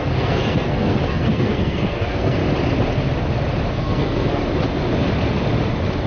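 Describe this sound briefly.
A vehicle driving, with steady tyre rumble and wind noise.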